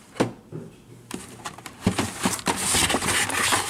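Hands handling carded die-cast toy cars in a cardboard case: plastic blister packs and card backs rustling and clicking against each other and the cardboard. A single knock comes about half a second in, and continuous rustling starts about one and a half seconds in.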